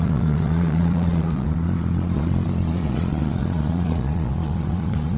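Off-road 4x4's engine running steadily while driving, a low drone that shifts slightly in pitch.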